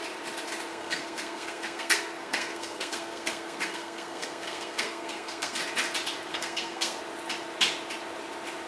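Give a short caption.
Played-back sound of a passing train.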